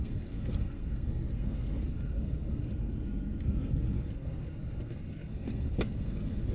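A car's hazard-light flasher ticking at a steady even rhythm inside the cabin, over a low steady rumble from the car.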